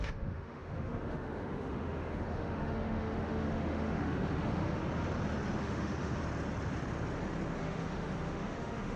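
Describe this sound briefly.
A Volvo lorry pulling a bulk tanker trailer drives past on a gravel road.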